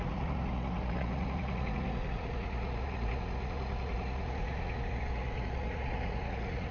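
Compact tractor's engine running steadily at a constant speed while its loader holds the Jeep body up.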